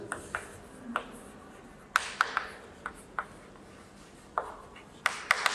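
Chalk writing on a blackboard: a dozen or so sharp taps as the chalk strikes the board, some followed by short scratchy strokes, at irregular intervals, with a quick cluster near the end.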